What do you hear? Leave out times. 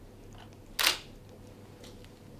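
Camera shutter firing.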